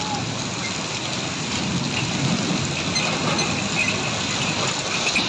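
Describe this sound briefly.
Heavy rain pouring down on a street, a steady dense hiss, with traffic going by through it.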